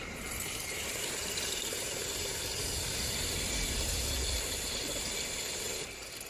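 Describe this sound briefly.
Pillar drill running as an HSS hole cutter bores through a steel flat bar.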